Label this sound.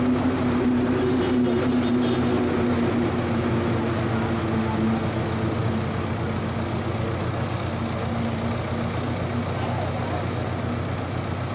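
vehicle engine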